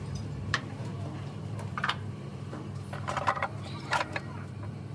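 Scattered metallic clinks and knocks as a truck clutch disc and pressure plate are handled against the flywheel and a wrench works a mounting bolt, over a steady low hum.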